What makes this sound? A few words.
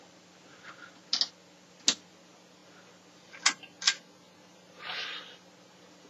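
clicks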